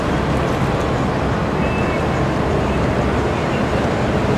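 Boat engines running steadily, a low hum under an even wash of noise.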